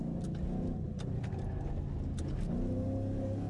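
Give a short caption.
Chevrolet Camaro's engine being driven hard, its revs climbing and dropping again and again under acceleration and lifting off.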